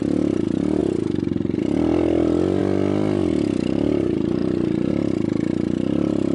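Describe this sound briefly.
Dirt bike engine running under load on a trail ride, the revs rising and falling with the throttle and easing off briefly a few times.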